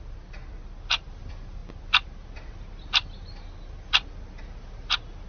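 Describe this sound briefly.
A clock ticking in an otherwise silent room.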